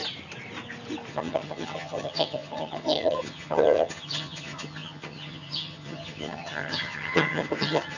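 Chickens clucking on and off, over the repeated rasping strokes of a hacksaw blade drawn back and forth through a rooster's spur.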